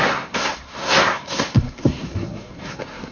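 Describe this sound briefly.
Soapy sponges being squeezed in rubber-gloved hands in a tub of foamy pine-cleaner paste: several wet, sudsy squeezes that swell and fade.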